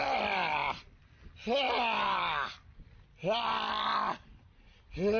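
A man groaning loudly with strain, four long drawn-out groans of about a second each whose pitch bends up and then falls, as he forces himself to pedal a bicycle up a steep hill to exhaustion.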